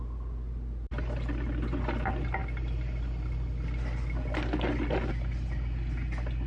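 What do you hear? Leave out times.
Shower water running steadily in a small bathroom over a low hum, with a few bumps and knocks along the way.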